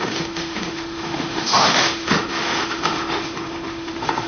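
Plastic cling wrap crinkling as a sheet is pulled off its roll and handled, with a louder rasp about two seconds in.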